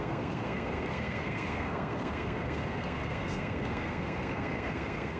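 A motor running steadily with a constant high whine, and faint crunching footsteps in snow.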